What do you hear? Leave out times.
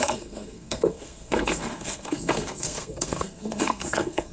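A clear plastic tub and a cup being handled and set down on a desktop cutting mat.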